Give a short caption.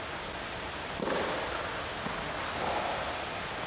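Tennis ball struck by children's rackets and bouncing on the court, several sharp pops each with a short echo under the air dome.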